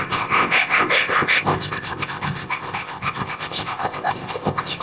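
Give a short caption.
Angle grinder with a cutting disc running and cutting into a metal knife-handle blank clamped in a bench vise, steady with a few brief dips as the disc comes off the work.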